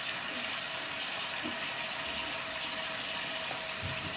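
Kitchen tap running, a steady stream of water splashing into the sink.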